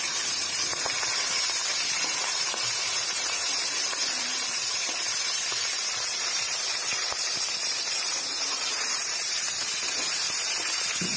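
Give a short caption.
Pieces of magur (walking catfish) sizzling as they fry in hot oil in a kadhai.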